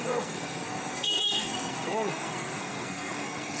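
Street traffic noise with a short, high-pitched vehicle horn toot about a second in.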